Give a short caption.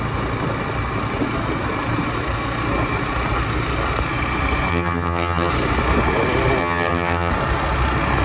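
Small motorcycle's engine running steadily while riding along a rough road, with wind and road noise on the microphone.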